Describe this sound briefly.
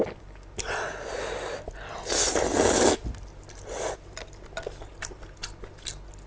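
A person slurping glass noodles in a spicy broth, with about seven long drawn-in slurps and wet chewing between them. A low steady hum runs underneath.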